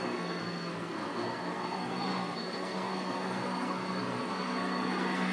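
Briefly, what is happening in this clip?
Vacuum cleaner running steadily.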